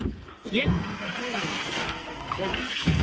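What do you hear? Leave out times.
Steady rushing hiss of water and wind around a wooden rowboat moving on the river, with faint voices underneath.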